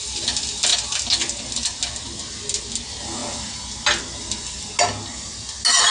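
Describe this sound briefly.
Hot oil tempering (tadka) of cumin and garlic sizzling as it is poured into a steel tumbler of lassi, dying down to faint crackles.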